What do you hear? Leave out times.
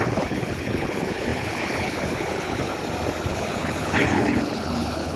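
Doosan Daewoo wheeled excavator's diesel engine running steadily under load as the machine digs, with a few knocks of the bucket striking earth and brick rubble.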